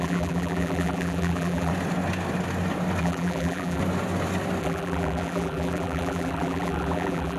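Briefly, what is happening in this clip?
Kubota DC70 combine harvester running under load while harvesting rice: a steady diesel engine drone mixed with the noise of the cutter and threshing machinery.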